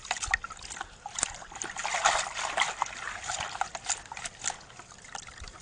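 Water sloshing and splashing in a plastic bucket as a hand swishes and rinses aquatic plants, with irregular small splashes that are busiest about one and a half seconds in.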